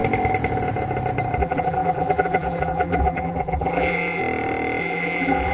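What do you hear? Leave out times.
Motorbike engine running while riding, a steady whine with a low rumble underneath.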